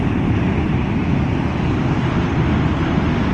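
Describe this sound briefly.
Steady roar of breaking surf, with wind rumbling on the microphone.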